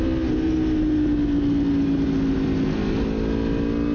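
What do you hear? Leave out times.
Aprilia RSV4 Factory's V4 engine under way.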